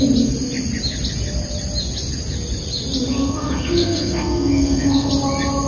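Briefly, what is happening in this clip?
Birds chirping in many short repeated notes over a steady, high insect buzz, with low wavering sustained tones underneath for much of the time.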